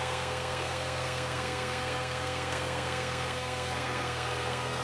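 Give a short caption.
Wheel Horse 520-H garden tractor engine running steadily at working speed as the tractor pushes snow with its front blade.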